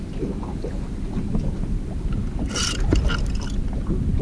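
Steady low wind rumble and water noise around a small fishing boat, with a short hiss about two and a half seconds in.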